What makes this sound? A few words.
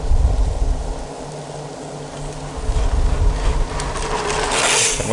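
ambience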